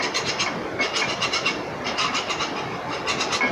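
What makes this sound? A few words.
scraping tool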